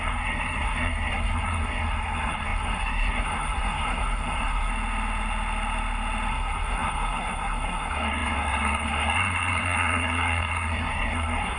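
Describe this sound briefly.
Motorcycle engine running steadily at cruising speed, with constant wind and road noise.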